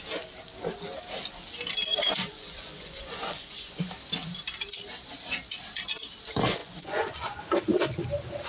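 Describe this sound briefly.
Bangles clinking and jingling on the wrists of a woman milking a cow by hand, a scatter of small irregular clicks with a couple of sharper ticks.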